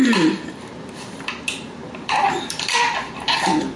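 Slushy being sucked up through a plastic straw from a large fast-food cup: a few noisy slurps in the second half. A short falling vocal sound comes at the start.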